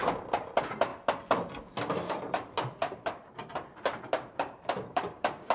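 Quick, irregular knocks and clacks on a building-site scaffold, about three or four a second.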